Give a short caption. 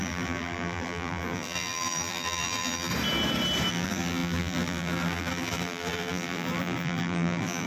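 Passenger train coaches rolling out of the station, wheels rumbling over the rails.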